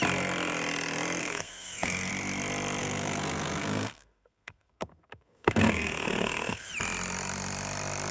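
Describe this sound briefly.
A cordless drill-driver drives a long screw through a wooden facade batten. The motor whine comes in two long runs.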